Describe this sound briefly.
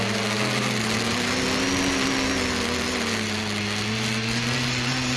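Multicopter motors and propellers humming, heard from the camera on board the craft.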